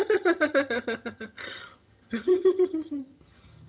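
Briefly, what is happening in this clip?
A woman laughing: a long run of quick ha-ha pulses that fall in pitch.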